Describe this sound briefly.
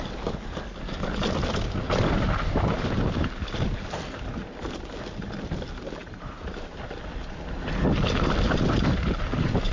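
Wind buffeting the microphone while a mountain bike rides a rough trail, with a steady low rumble and frequent rattles and knocks from the bike over the ground.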